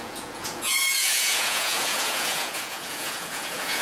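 Overhead garage door rolling open, with a high squeal and rumble from its rollers and track starting about a second in.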